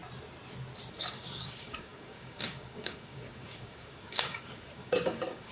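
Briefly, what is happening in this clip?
Sharp clicks and knocks of plastic and metal parts as a mini hand air pump is handled and taken apart.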